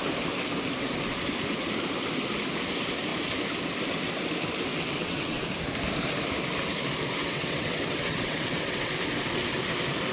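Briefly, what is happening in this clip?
Mountain stream rushing over rocks.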